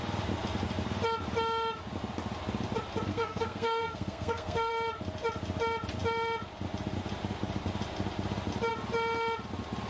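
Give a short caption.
Toyota Sports 800's air-cooled flat-twin engine idling steadily; the owner puts the now-stable idle down to warming up or to the new spark plugs.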